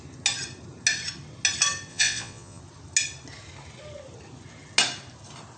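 Utensil clinking against a plate as mint and other ingredients are scraped off it into a frying pan: several sharp clinks through the first half, one more near the end. A faint sizzle of the masala frying in the pan underneath.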